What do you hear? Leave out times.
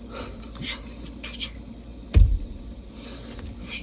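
Soft rustles and small taps from hands moving while signing in a car seat.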